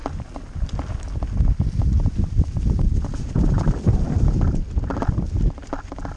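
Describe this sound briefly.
Mountain bike riding over a rough dirt and gravel trail: a continuous low rumble packed with quick knocks and rattles from the bike on the uneven ground, with wind buffeting the microphone.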